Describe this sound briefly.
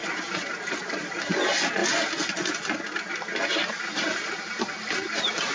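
Lions feeding on a buffalo carcass.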